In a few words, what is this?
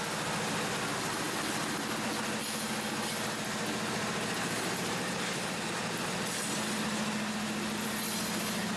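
freight train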